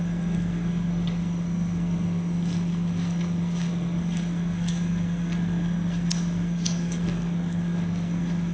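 A steady low hum throughout, with scattered small clicks and crackles of eating and of fingers tearing herbs and roast chicken.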